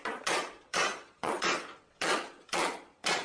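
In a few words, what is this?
hammer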